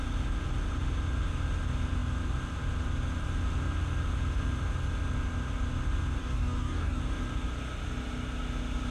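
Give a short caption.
A wake-surf boat's inboard engine runs steadily under way, mixed with the low rumble and hiss of the churning wake behind the stern.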